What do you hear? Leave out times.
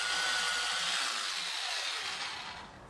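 Budget mains-powered SDS hammer drill boring into a concrete floor.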